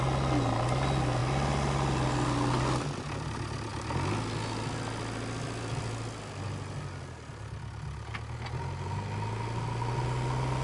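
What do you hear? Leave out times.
JCB 3DX backhoe loader's diesel engine working as its front bucket pushes into a pile of big rocks.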